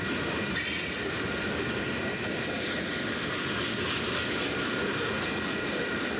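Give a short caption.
Freight train of covered hopper cars rolling past at speed: a steady, loud rumble of steel wheels on rail, with a steady high-pitched ringing of several tones held over it throughout.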